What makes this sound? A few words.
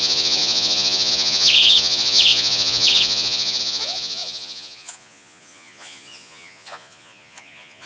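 insects and birds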